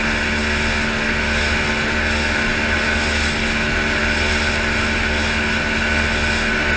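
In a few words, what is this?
outboard motor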